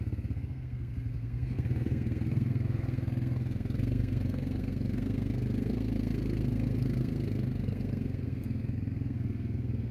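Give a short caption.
ATV engine running under the rider as it drives, its note rising and easing with the throttle.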